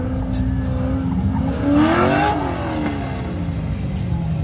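C5 Corvette's V8 engine accelerating through an autocross cone course. The engine pitch climbs as the car approaches and falls away as it passes close by, about two seconds in.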